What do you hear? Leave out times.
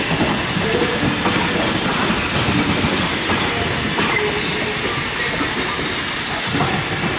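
Coaches of an arriving passenger train rolling past on the track, their wheels clacking in a steady run of clicks over the rail joints.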